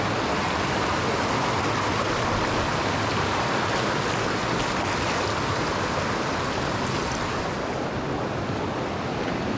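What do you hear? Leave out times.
Creek water rushing, a steady, even rush of flowing water.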